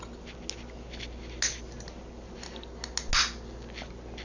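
Grape soda being opened: a few small clicks, then a sharp crack a little over three seconds in followed by a short fizz that dies away.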